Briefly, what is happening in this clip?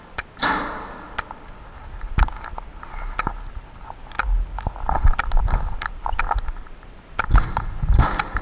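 Irregular, muffled knocks and clicks with rustling.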